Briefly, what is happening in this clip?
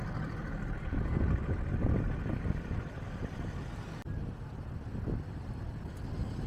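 Car engines running as cars move past at close range.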